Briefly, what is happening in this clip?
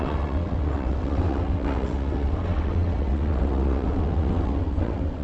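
Steady low rumble of city traffic going by, with a few faint clicks over it.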